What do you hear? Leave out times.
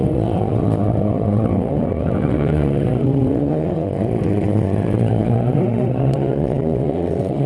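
Race car engines at high revs in a tight pack, heard close up from on the car.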